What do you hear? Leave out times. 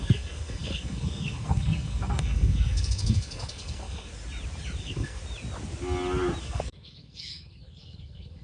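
Free-range chickens foraging: chicks peeping in many short high chirps and hens giving a few lower clucking calls, over a steady low rumble.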